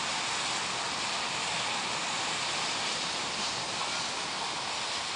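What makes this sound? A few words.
ocean surf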